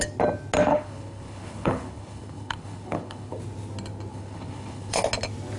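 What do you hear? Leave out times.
Glassware and dishes clinking and knocking as they are moved about on a kitchen counter.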